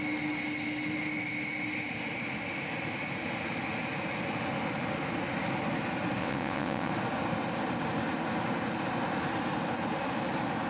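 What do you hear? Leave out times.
F-4F Phantom II's General Electric J79 turbojets running on the ground after a cartridge start.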